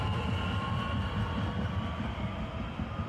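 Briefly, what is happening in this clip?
Electric multiple unit pulling away from the platform, its traction motors giving a whine that rises steadily in pitch as it accelerates, over a low rumble of running gear.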